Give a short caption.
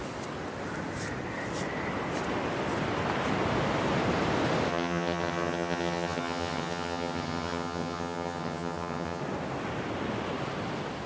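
Ocean surf breaking and washing up a sandy beach.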